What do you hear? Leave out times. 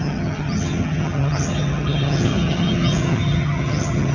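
A bird chirping.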